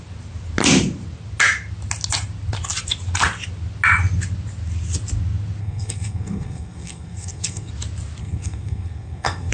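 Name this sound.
slime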